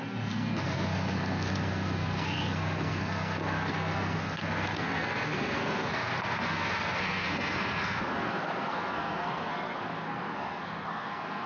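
A motor vehicle's engine running with a steady low hum, fading away over the last few seconds, with a few light clicks along the way.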